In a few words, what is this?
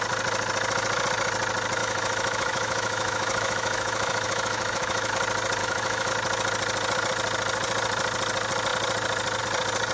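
motorcycle engine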